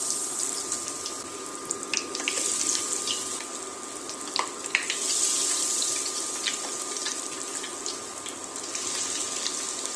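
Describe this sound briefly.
Breaded potato balls deep-frying in hot oil in a steel pot, sizzling and crackling.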